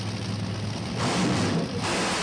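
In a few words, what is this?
dragster engine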